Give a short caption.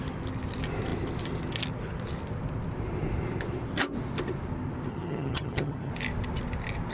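A bunch of car keys jangling in the hand.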